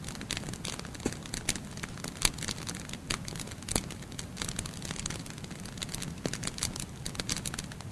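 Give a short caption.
Wood fire burning: irregular crackles and pops of burning logs over a low steady rumble of the flames.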